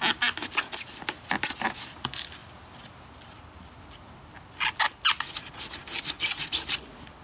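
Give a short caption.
Kitchen knife cutting the feet off a green iguana on a styrofoam cooler lid.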